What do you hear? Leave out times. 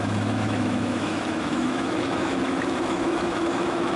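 115 hp Evinrude outboard motor on an Anytec 530 SPD boat running at speed in the distance, a steady drone.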